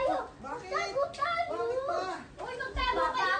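Children's voices: excited, high-pitched shouting and chatter.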